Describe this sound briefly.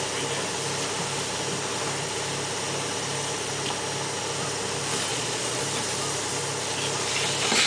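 A machine running steadily with an even drone and hum.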